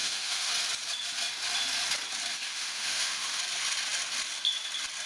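Several kinetic sculptures' gear-and-chain mechanisms running together: a steady, busy mix of metal rubbing, ratcheting and gear clatter.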